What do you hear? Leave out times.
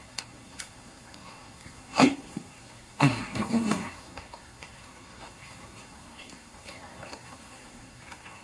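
Close-miked chewing of fried chicken, with wet mouth noises and small clicks throughout.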